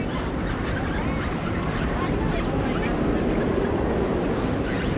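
Steady rushing of water and ride machinery around a round river-rapids raft, with riders' voices chattering faintly underneath.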